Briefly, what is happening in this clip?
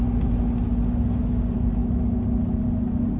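Scania N230UD OmniCity double-decker bus under way, heard from inside the lower deck: its five-cylinder diesel engine and drivetrain run at a steady pace with a constant hum over low road rumble.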